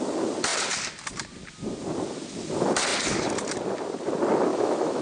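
Three hunting gunshots fired at a running wild boar, about two and a half seconds apart, each followed by a short echo or crackle.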